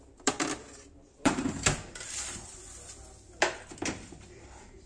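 Kitchenware clinking and knocking: about five sharp knocks, coming in pairs, about half a second, a second and a half and three and a half seconds in.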